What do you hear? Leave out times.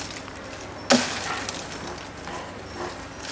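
A knife cutting and trimming a thin green stick.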